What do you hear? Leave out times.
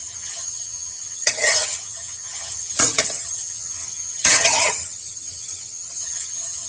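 Sliced onions sizzling in hot oil in a metal wok, with a metal spatula scraping and clanking against the wok at irregular moments as they are stirred.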